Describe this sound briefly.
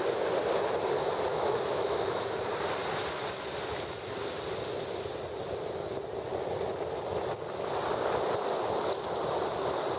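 Storm surf on the Black Sea: heavy waves breaking and washing over a pebble and rock shore, a continuous rush of churning water that swells and eases.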